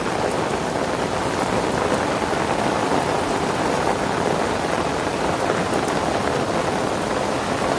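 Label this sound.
rain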